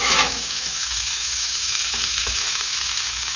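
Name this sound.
spatula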